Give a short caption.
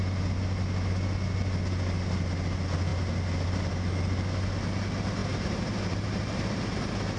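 Asphalt milling machine cutting the road and loading a dump truck: a steady, deep diesel engine drone under a constant rushing, grinding noise from the cutting drum and conveyor.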